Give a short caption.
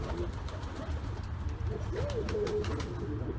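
Domestic buchona pouter pigeons cooing almost without a break, a low warbling coo. A few short sharp knocks break in now and then.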